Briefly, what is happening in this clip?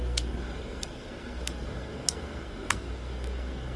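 Irregular dry crackles and sharp ticks of dried herbs being crumbled between the fingers, over a steady low rumble.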